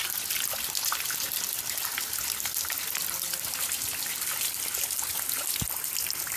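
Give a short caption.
Water drops falling and splashing into shallow standing water: a dense, steady patter of many small splashes.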